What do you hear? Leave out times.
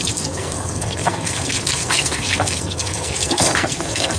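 Handheld shower head spraying water over a dog's wet coat, with steady hiss and water splashing and dripping onto the tiled floor.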